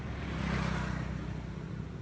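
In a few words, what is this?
vehicle engine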